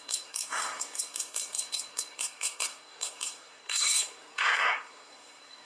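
Soldering iron tip being cleaned: a quick run of sharp metallic clicks, about six a second, then two louder, longer scraping sounds about three and a half seconds in.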